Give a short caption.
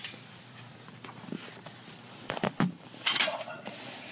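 Scattered light clicks and taps.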